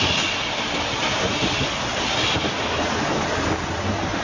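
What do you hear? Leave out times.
Steady engine drone and tyre and road roar heard inside a moving vehicle's cab in a road tunnel, where the traffic noise echoes around.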